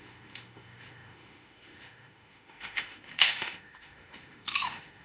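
Hands mixing rice and curry on a banana leaf: faint soft squishes and small clicks, with two short hissing noises about three and four and a half seconds in.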